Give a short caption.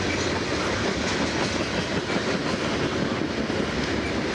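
Freight train of CSX coal hopper cars rolling past close by: a steady, unbroken rumble of steel wheels on the rails.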